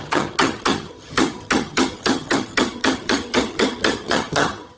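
Power stapler firing staples through carpet into a wooden stair, a quick run of about seventeen sharp shots at roughly three to four a second, with a brief pause about a second in.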